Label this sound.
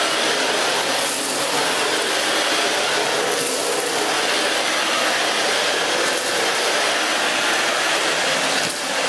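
vacuum cleaner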